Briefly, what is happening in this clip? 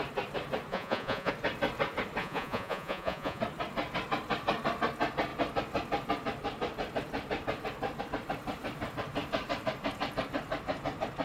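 Steam locomotive working a train.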